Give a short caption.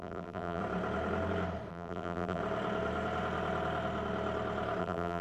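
Octane FD30S diesel forklift engine running and revving up and down in long stretches.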